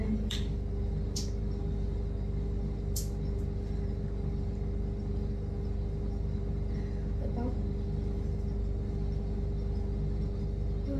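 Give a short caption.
Steady low drone of a bathroom exhaust fan running, with a constant hum.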